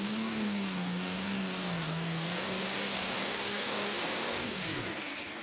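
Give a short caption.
Turbocharged diesel pulling tractor at full throttle under load, its engine note wavering up and down.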